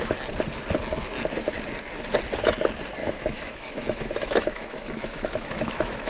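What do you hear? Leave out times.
Mountain bike riding downhill on a rough trail: continuous crunch and rattle of tyres over stones and gravel, with dense clicking from the bike's frame and chain over a low rumble.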